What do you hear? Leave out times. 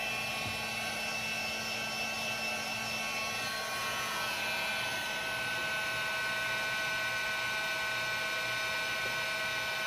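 Electric heat gun blowing steadily, a whooshing rush with a fan whine, used to soften the paraffin wax.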